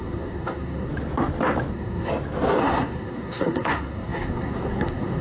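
An RC boat hull being set down into its stand and shifted into place: a few light knocks and clicks, with a short rubbing scrape between them.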